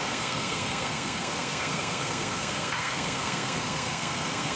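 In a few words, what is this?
heavy machinery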